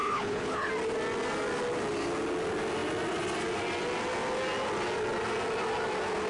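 A pack of 600cc micro sprint cars racing, their motorcycle-type engines running hard together in a loud, steady drone, with pitches shifting slightly as the cars pass.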